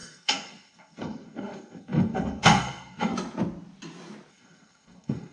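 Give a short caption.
Irregular metallic clicks, knocks and clatter of hands working a new brake master cylinder into place against the firewall.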